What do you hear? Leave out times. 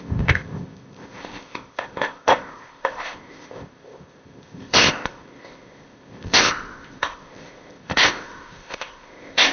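A blacksmith's hand hammer striking hot steel on an anvil while forging and bending a vise jaw. It starts with a few scattered light taps.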